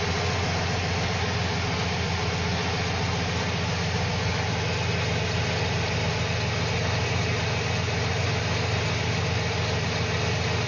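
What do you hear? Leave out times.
A 2006 GMC Sierra 1500's 4.3-litre V6 gas engine idling steadily, heard up close in the open engine bay.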